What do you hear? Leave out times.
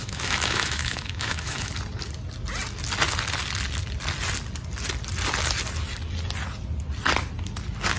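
Plastic zip-top bags and plastic shopping bags crinkling and rustling in irregular bursts as filled bags are squeezed of air, sealed and stuffed into a fabric sandbag. One sharp snap stands out late on.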